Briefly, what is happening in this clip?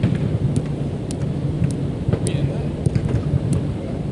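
Soccer ball being juggled and kicked: a string of irregular sharp thuds, echoing in an indoor air dome, over a steady low hum.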